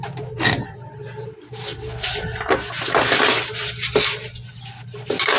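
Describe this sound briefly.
Tools and a clear plastic parts box of small brass pieces handled and set down on a tiled floor: scattered knocks, rattles and scrapes.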